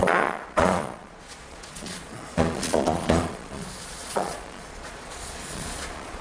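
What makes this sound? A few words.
cleaning spray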